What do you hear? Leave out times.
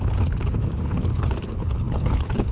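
Mountain bike ridden over a rocky stone trail: a steady low rumble with frequent clatter and knocks as the tyres and frame jolt over the stones.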